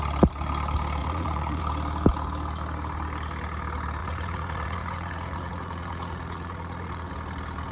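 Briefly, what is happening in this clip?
The engine of an old crawler loader-backhoe (bulldozer) runs steadily at low speed with a deep, even drone while the machine is being set into place.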